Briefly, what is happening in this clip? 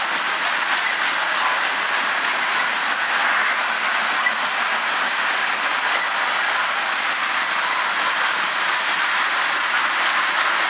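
Loaded coal cars of a freight train rolling past, a steady, even noise of steel wheels running on the rails with no breaks.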